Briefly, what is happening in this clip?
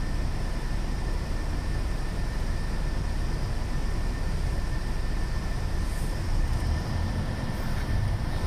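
Cabin sound of a Scania K310 coach on the move.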